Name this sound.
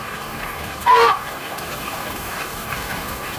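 goose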